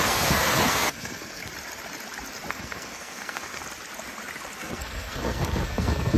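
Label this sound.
flood water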